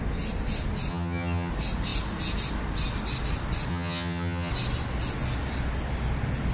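Insects calling in short, rapidly repeated high-pitched pulses, with a few small bird chirps about one and a half seconds in, over a steady low rumble.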